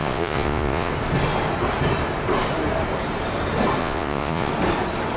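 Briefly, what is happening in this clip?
Passenger train noise heard at an open coach doorway: a steady low rumble with a few sharp clacks scattered through it.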